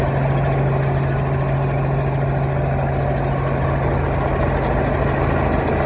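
Robinson R44 Raven II helicopter in flight, its six-cylinder piston engine and rotors making a loud, steady drone with a low hum, heard from inside the cabin.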